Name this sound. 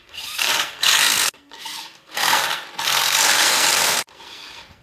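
electric drill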